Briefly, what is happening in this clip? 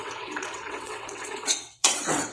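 Cubed beetroot boiling hard in water in an aluminium pan: a steady bubbling with occasional louder pops.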